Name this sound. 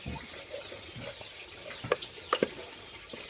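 knocks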